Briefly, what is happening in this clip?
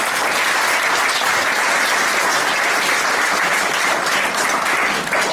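Audience applauding.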